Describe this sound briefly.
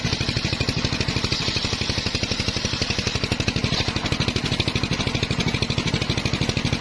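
Homemade circular-saw bench (serkel) running steadily while its large blade rips a mahogany log, over a steady engine hum.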